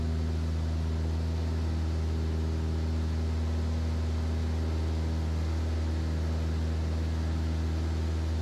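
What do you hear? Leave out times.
Van's RV-7's piston engine and propeller heard from inside the cockpit, running steadily at low power.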